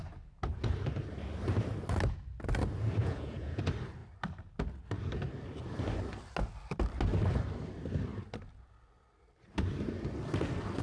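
Skateboard wheels rolling across a miniramp, with repeated sharp clacks and thuds of the board striking the ramp surface and its metal coping.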